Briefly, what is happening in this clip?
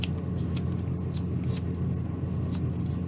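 Carving knife slicing shavings from a small basswood ball: a stream of short, crisp snicks of the blade through the wood, irregularly spaced, over a steady low hum.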